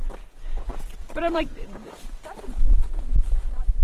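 Footsteps crunching on packed snow, with two short wavering vocal sounds in the first two seconds and a low rumble of wind on the microphone, strongest about three seconds in.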